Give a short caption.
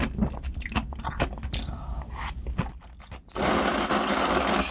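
Close-miked eating sounds.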